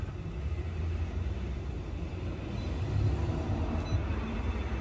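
A steady low rumble of city road traffic.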